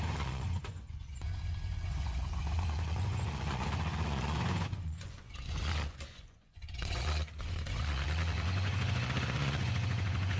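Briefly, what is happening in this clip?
Old Chevy four-by-four's engine revving up and down under load while crawling over rocks.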